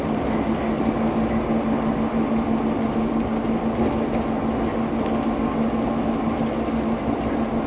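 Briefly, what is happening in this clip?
Phoenix Sky Harbor Sky Train, a rubber-tyred Bombardier Innovia automated people mover, running along its guideway, heard from inside the car: a steady running noise with an electric motor whine.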